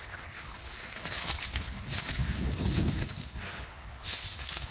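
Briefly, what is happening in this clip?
Dry reeds and grass rustling and crackling close to the microphone as someone pushes through them, in uneven bursts with handling noise.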